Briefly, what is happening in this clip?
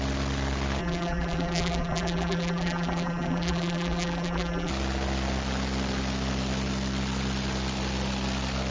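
Farmtrac 60 tractor's diesel engine running steadily under load as the tractor pulls an implement through loose soil. It is a loud, even drone with no change in pitch.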